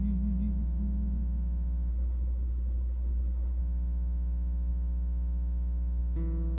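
Loud steady low electrical hum, likely from the sound system, under the sound of a cantor's held sung note with vibrato that ends about half a second in. An acoustic guitar chord rings on, and new guitar notes come in near the end.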